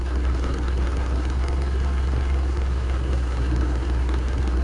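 JBL Sub1500 subwoofer, fitted with a freshly replaced spider, playing a steady low sine tone from a sweep generator with a stack of overtones above it. The tone is being slowly moved near the cabinet's tuning frequency, roughly 25 Hz, where the driver's current draw is lowest.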